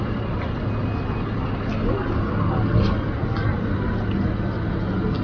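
Pickup truck engine running steadily at low speed as it slowly tows a loaded boat trailer.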